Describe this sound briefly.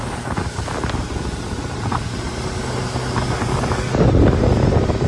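Motorboat engine running at speed with wind buffeting the microphone.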